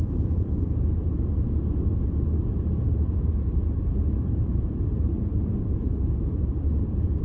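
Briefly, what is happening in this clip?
Steady low rumble of a road vehicle driving at constant speed, with an even level and no changes in pitch.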